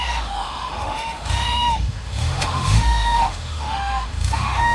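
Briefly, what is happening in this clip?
Geese honking over and over in short calls, over the steady low running of an idling tractor engine.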